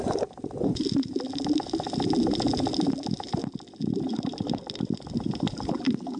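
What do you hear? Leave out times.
Muffled underwater sound recorded by a camera while snorkeling over a reef: water rushing and bubbling with many small crackling clicks throughout.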